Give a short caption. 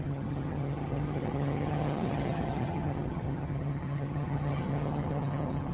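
Steady engine and road noise of a car driving in city traffic, heard from inside the cabin.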